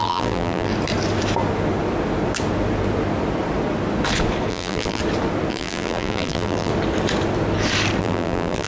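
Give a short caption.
Pothos leaves and stems rustling and crackling as they are handled and set into a glass vase, in short irregular bursts with a few sharp clicks, over a faint low hum.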